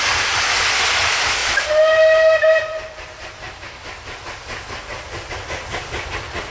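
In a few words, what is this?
steam locomotive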